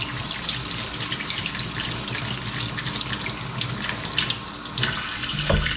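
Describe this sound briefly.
Kitchen faucet running into a stainless steel sink while a hand is rinsed under the stream.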